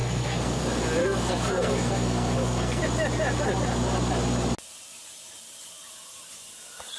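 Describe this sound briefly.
Cabin drone of a twin turboprop airliner in flight: the engine and propeller give a loud, steady hum made of several low tones.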